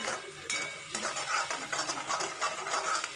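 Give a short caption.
Spatula stirring and scraping in a steel wok, clacking against the metal many times at an irregular pace, as eggs are mixed into an onion-tomato masala. The mixture sizzles in hot oil throughout.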